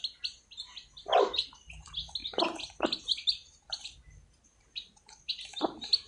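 Young chicks peeping in quick, steady high chirps, with a few louder, lower short sounds in between.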